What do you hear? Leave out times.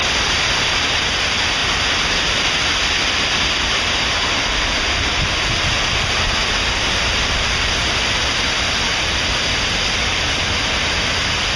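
Heavy hurricane rain pouring steadily, with gusting wind.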